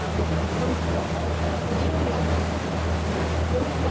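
Motorboat engine running with a steady low hum, under wind and water rushing past. The sound cuts out for an instant near the end.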